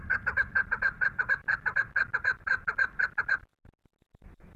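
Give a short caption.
Chukar partridge calling.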